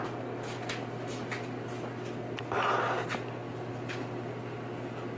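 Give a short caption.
Kitchen clatter: a handful of short clunks and knocks from dishes and cupboards, spread through, over a steady low appliance hum.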